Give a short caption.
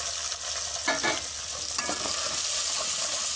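Chopped tomatoes sizzling in a hot oil tempering in an aluminium pot, stirred with a metal ladle. The ladle scrapes and squeaks against the pot a few times.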